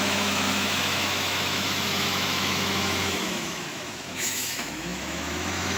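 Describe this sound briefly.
Wheel loader's diesel engine working under load as it pushes and spreads soil with its bucket.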